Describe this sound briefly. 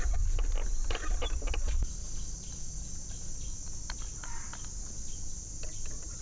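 Bamboo being worked by hand: scattered clicks and knocks as pieces are handled and whittled with a knife, over a steady high drone of forest insects.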